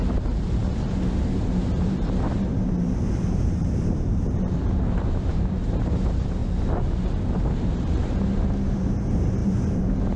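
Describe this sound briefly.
Jet ski engine running steadily while under way, its pitch stepping slightly up and down, over the rush of water and wind buffeting the microphone.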